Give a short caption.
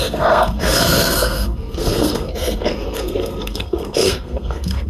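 Close-miked eating: wet, smacking chewing and lip clicks from two people, with soft squishes of food as they mix and pick it up from their plates by hand.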